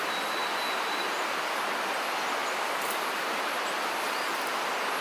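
Steady outdoor forest ambience: an even hiss, with a faint high thin note about half a second in.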